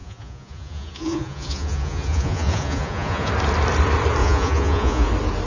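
Small Moerman Liquidator squeegee being drawn across soapy window glass: a wet rubbing swish with a low rumble underneath. It starts about half a second in and stops just before the end.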